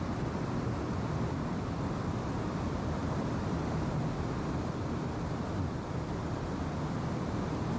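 Steady rushing of river water, a loud even noise with no breaks.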